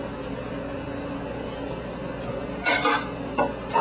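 Flour being poured quietly into a mixing bowl, then a few short knocks of the plastic container against the bowl and counter, two close together about three seconds in and another at the end as it is set down.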